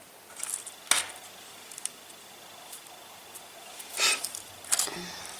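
Dry plaster and putty chips crackling and scraping as fingers pick through building debris on a bare concrete floor: a few short crackles, the sharpest about a second in, then a longer rustle and another crackle after four seconds.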